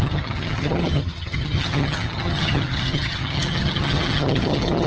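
Mountain bike rolling fast down a loose gravel and rock trail, with tyre rumble, scattered clicks and clatter from the bike, and wind buffeting the microphone. The bike's clatter is one the rider traced to a loose cassette.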